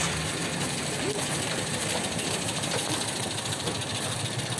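A vehicle engine running at idle, a steady low hum, with a few faint short sounds over it.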